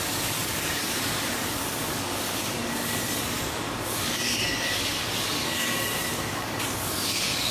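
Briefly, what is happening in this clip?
Steady noise of factory machinery running, with several stretches of louder hissing on top.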